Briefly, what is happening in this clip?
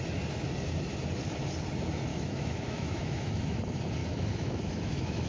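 A long freight train of open-top wagons rolling past at steady speed: a continuous rumble of wheels on rail with clattering from the wagons, even throughout.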